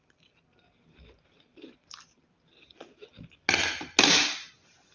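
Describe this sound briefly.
A person chewing and crunching crusty bread close to the microphone, with a run of short, wet mouth clicks.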